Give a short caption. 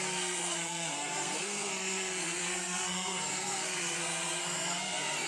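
Two-stroke Yamaha F1ZR racing motorcycles running hard, several engines at once, their pitch rising and falling as they accelerate and change gear.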